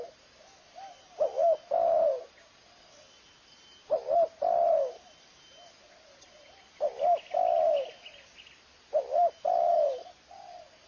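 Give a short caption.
Spotted dove (tekukur) cooing.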